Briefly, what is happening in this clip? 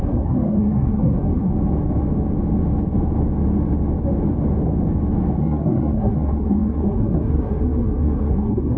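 Running noise inside a JR 313 series EMU motor car with a Toshiba IGBT VVVF drive: a loud, steady rumble of wheels on rail with a hum of constant-pitch tones, the train holding its speed.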